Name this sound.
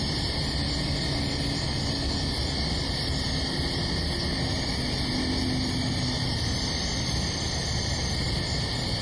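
background noise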